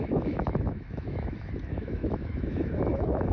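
A large flock of gulls squawking in a dense, continuous chatter of short calls, over a low rumble of wind on the microphone. The gulls are jostling and fighting for roosting places, as the speaker guesses.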